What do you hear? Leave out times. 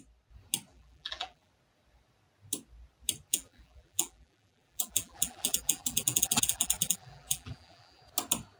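Laptop keyboard keys and computer mouse buttons clicking in irregular runs, with fast flurries of clicks now and then.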